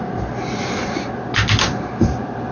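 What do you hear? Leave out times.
Keys on a Geekstar × Deck Hassium Pro 108 mechanical keyboard with clicky blue switches, pressed one at a time.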